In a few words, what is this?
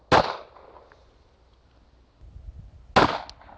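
pistol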